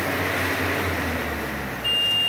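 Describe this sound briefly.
Diesel engine of a Yanmar YH880 crawler combine harvester running steadily.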